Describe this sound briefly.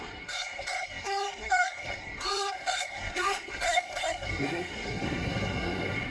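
Diesel locomotive's air horn sounded in a rapid series of about a dozen short blasts at two pitches, a train driver's horn greeting.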